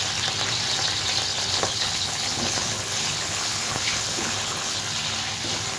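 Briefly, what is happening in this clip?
Dried anchovies sizzling steadily in hot oil in a metal wok, fried to half-done, with a plastic spatula scraping and stirring them against the pan now and then.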